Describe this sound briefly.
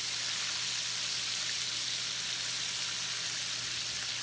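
Chicken pieces frying in lard heated to 350 °F in a cast iron skillet: a steady sizzle.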